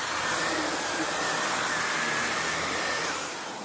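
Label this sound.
vacuum cleaner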